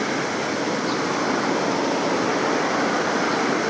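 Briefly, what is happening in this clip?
Steady rushing noise at an even level throughout, with a few faint, brief high notes.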